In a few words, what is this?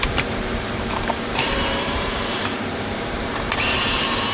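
electric screwdriver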